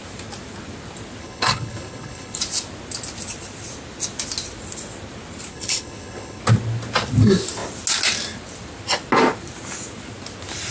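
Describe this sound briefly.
Plastic puzzle-cube stands and cubes being handled and set down on a wooden shelf.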